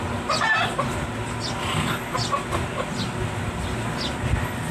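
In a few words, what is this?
chicken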